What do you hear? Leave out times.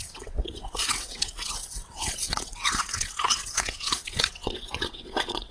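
Close-miked biting and chewing of breaded McDonald's spicy chicken nuggets: a steady run of crisp crunching and wet chewing clicks, with a couple of louder crunches along the way.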